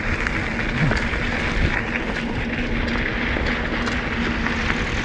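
Steady wind rumble on a bike-mounted GoPro and tyre noise from an e-bike rolling along a dirt and gravel track, with a faint steady hum underneath.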